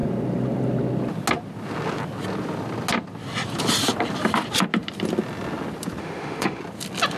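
A low steady hum cuts off about a second in. Then come sharp knocks every second and a half or so, with small clicks and scrapes between: blows and prying on a coconut's fibrous husk as it is husked by hand to get at the nut.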